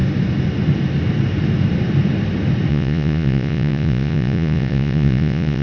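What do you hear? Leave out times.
Steady low rumble of a jet airliner's engines and wheels, heard inside the cabin beside the engine, as the plane rolls along the runway after touchdown.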